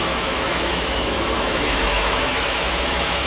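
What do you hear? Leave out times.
Steady loud hissing rush from hot work throwing sparks in a ship's steel compartment.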